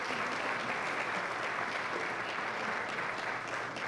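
A large audience clapping steadily, easing off slightly near the end.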